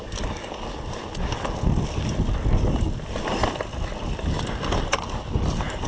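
Mountain bike riding along a narrow dirt trail: a low rumbling from the tyres and air rushing past, swelling and easing as it goes, with frequent small clicks and rattles from the bike.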